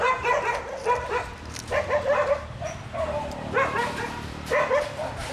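Caged dogs barking in short bursts of several barks each, about five bursts in all.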